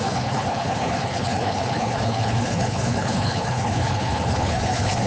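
Terrazzo (chip) floor grinding machine running steadily: a motor hum with a steady whine as its stones grind the floor, getting a little louder about two seconds in.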